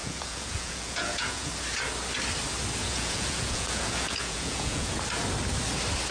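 Cooking oil sizzling on a hot grill grate as an oil-soaked paper towel is wiped across it: a steady hiss with scattered sharp crackles and pops.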